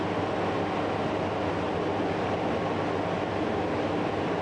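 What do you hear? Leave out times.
Steady machine noise: a constant rush with a low hum underneath, unchanging throughout.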